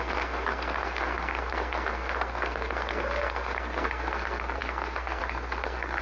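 Audience applauding: many hands clapping together, over a steady low hum.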